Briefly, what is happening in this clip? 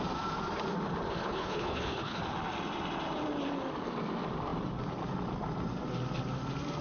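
Riding a scooter: steady wind and road noise on the microphone, with a whine that glides up and down in pitch.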